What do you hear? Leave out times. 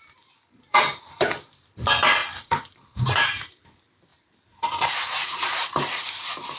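Hands kneading and gathering soft wheat dough in a stainless steel bowl: irregular knocks and scrapes against the steel, with light metallic clinks.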